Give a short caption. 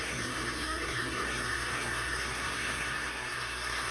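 xTool D1 Pro diode laser engraver running a cutting job: a steady fan-and-motor whir with faint whining tones.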